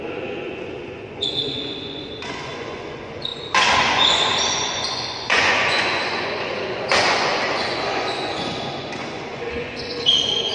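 Badminton rackets striking a shuttlecock in a rally, sharp echoing hits about every one and a half to two seconds, with short high squeaks of shoes on the court between them.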